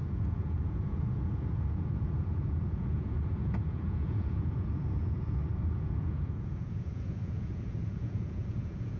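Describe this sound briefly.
Steady low rumble inside the cabin of a Boeing 787-9 airliner under way.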